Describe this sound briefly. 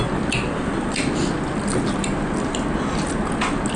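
Close-up eating sounds: a person chewing rice and fermented fish, with irregular small wet clicks and lip smacks over a steady low hiss.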